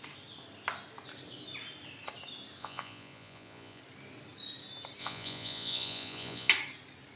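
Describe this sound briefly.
Birds chirping faintly now and then in short high calls, over a low steady hum, with three sharp clicks spread through.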